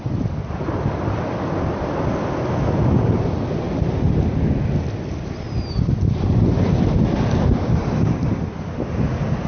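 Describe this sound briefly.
Small surf washing up the beach, with wind buffeting the microphone.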